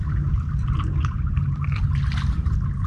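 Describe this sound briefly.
Water trickling and dripping, with many small scattered clicks and crackles over a low steady rumble.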